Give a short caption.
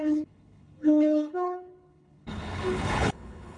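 Short blasts of British passenger trains' two-tone warning horns, high and low notes in turn, one clip after another with abrupt cuts between them.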